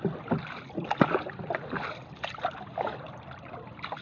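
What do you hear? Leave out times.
Wooden paddle stroking through seawater beside a small bamboo-outrigger canoe: irregular splashes and gurgles of water as the blade dips and pulls.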